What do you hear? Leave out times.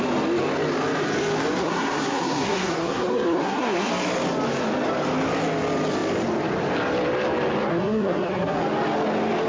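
Winged sprint cars' V8 engines racing on a dirt oval. The engine notes rise and fall as the cars power through the turns and down the straights.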